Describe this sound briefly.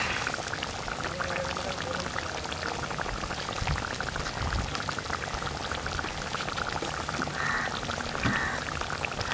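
Fish curry simmering in an open metal pan, with a steady patter of small bubbles popping at the surface.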